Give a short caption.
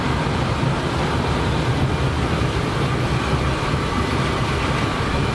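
Claas Lexion 8600 combine harvesting standing corn with its corn header: a steady mechanical din from the engine and threshing machinery, with a faint high whine running through it.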